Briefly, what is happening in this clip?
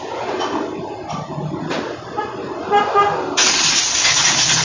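Aerosol cleaner sprayed through a thin nozzle onto a scooter's throttle body to clean off carbon deposits.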